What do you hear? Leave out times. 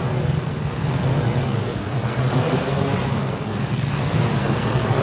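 Engines of several compact demolition-derby cars running hard with a steady low drone, revving up and down in pitch a few times.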